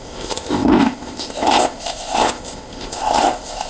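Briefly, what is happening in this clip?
Close-miked chewing of powdery freezer frost.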